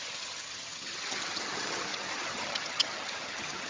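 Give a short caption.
Small surf washing onto a sandy beach: a steady hiss that swells and fades with the waves.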